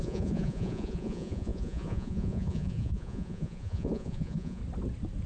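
Wind buffeting the microphone in an uneven low rumble aboard a small boat at sea, with a couple of brief faint sounds over it.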